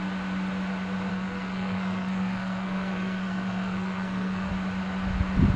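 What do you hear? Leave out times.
Steady machine hum over a faint hiss.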